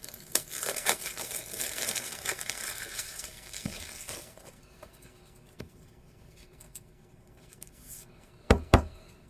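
A trading-card pack wrapper being torn open and crinkled for about five seconds, followed by quieter rustling of the cards being handled. Two sharp, loud knocks come close together near the end.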